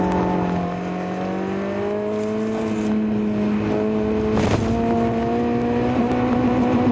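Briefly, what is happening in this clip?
Citroën Saxo VTS's four-cylinder engine, heard from inside the cabin, driven hard on track, its pitch rising and falling with the revs.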